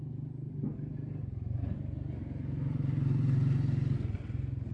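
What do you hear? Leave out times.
A vehicle engine running over a steady low hum.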